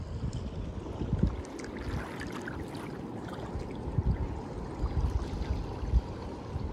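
Wind rumbling unevenly on the microphone, with the soft wash of small waves lapping on a sandy shore.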